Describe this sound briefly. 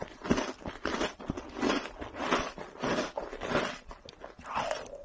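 Close-miked biting and chewing of a cookie sandwich with a marshmallow filling, in a steady run of repeated chews.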